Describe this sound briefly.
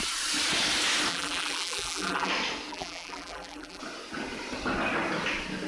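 Water gushing from a wall-mounted bath spout as a concealed mixer valve is opened.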